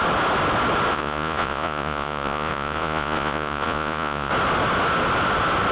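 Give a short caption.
Loud wind roar on a motorcycle-mounted camera at high speed, with the sport bike's engine whining at high revs underneath. The whine holds a steady pitch.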